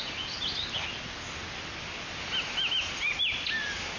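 Birds chirping faintly over a steady outdoor background hiss: a few scattered chirps in the first second, then a quicker run of short chirps in the last second and a half.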